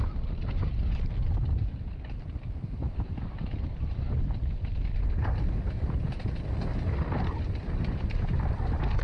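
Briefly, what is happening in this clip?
Wind buffeting the microphone of a camera on a mountain bike moving fast down a dirt singletrack.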